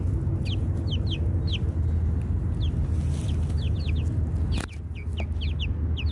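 Young chickens peeping: short, high, falling peeps in quick runs, over a steady low rumble, with one sharp click about four and a half seconds in.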